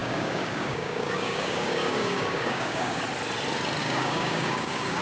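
Steady street traffic noise, with the engines of passing vehicles running.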